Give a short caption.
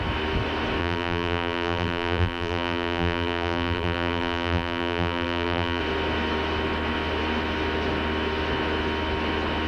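Tow boat's engine running steadily at skiing speed, heard from on board: a constant drone with a steady hum that does not change.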